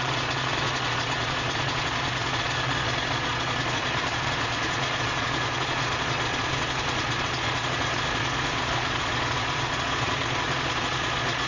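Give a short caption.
Ultralight aircraft's pusher engine idling steadily, propeller turning.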